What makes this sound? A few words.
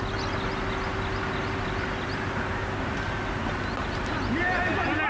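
cricket bat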